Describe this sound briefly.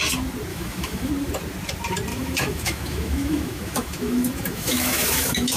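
Racing pigeons cooing over and over in a loft.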